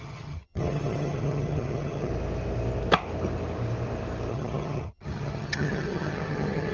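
Electric pump of a small wheeled tank sprayer running with a steady hum and low rumble, with a couple of clicks. About two thirds of the way through there is a switch click, after which a steadier motor hum runs briefly. The sound cuts off abruptly twice.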